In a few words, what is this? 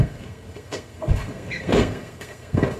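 handling noise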